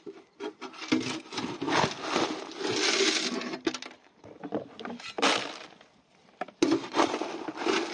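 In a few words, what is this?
animal feed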